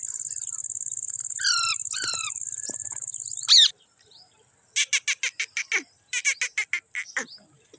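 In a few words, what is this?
parakeet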